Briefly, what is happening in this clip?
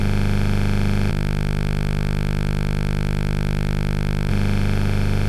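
Steady electrical hum with hiss and no programme sound.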